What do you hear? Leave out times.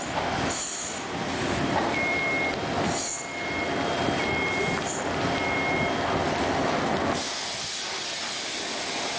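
Shotcrete sprayed from a hose nozzle onto steel rebar: a loud, steady rush of air and concrete.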